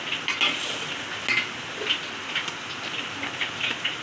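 Cooking fat poured from a steel ladle over cooked pulao rice in an aluminium pot, with a light crackling sizzle. There are a few sharp clinks of the ladle against the pot, the loudest about half a second and one and a half seconds in.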